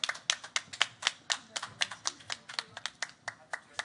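One person clapping steadily close to a microphone, about four claps a second, stopping near the end.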